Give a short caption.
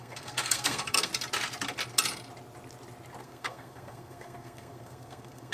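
Coins rattling and clicking through an old Coke vending machine's coin mechanism, falling straight through to the coin return instead of being accepted, with button clicks.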